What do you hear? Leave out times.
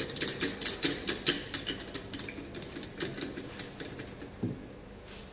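Solution being stirred in a glass beaker after a drop of titrant is added: rapid, irregular clinking of glass against glass, each click ringing briefly.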